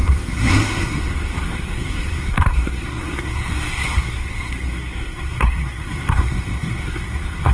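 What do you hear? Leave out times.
Racing sidecar outfit's motorcycle engine idling steadily with a few sharp knocks.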